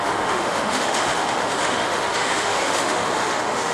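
Steady, even running noise from a Helsinki articulated tram standing at the stop, with a few faint clicks.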